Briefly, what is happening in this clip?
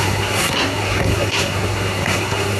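Scattered light clicks and taps, about eight of them irregularly spaced, as a paper instruction card is handled and tucked into the lid of a hard plastic test-kit carrying case, over a steady low hum.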